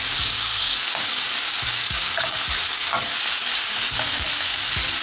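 Marinated chicken wings sizzling on a hot cast-iron grill pan, a steady hiss. Several light clicks come as metal tongs turn the wings over against the pan.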